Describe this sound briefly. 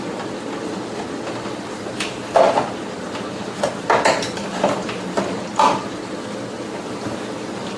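Metal table knife wrapped in paper towel scraping and clicking against the grooves of a Shark vacuum's plastic dust container. Irregular clusters of short scrapes and clicks.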